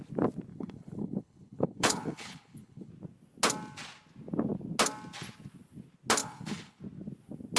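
Five gunshots fired from the prone position, roughly one and a half seconds apart, each a sharp crack with a metallic ring.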